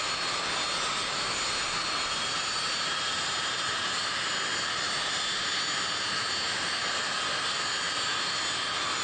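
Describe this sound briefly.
Avro RJ85 turbines running steadily at ground idle: a constant high whine with several steady tones over an even rushing roar.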